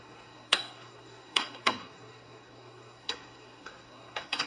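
Open-end wrench clicking against the nuts and bolts of a circulator pump's flanges as they are snugged down: a handful of sharp metallic clicks, spaced unevenly.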